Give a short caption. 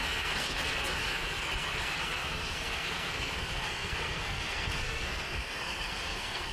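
Crushed-stone ballast pouring from the bottom doors of slowly moving railway hopper wagons onto the track: a steady rushing rattle of stones, with the wagons rolling along the rails.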